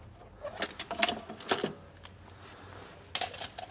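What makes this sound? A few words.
filter wrench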